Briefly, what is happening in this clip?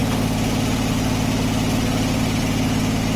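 Engine driving a circular sawmill, running steadily with no cut under way.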